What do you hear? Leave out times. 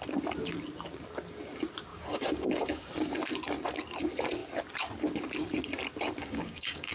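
Close-miked chewing and biting of fried potatoes, grilled meat and pizza, with many sharp clicks of metal cutlery against a ceramic plate.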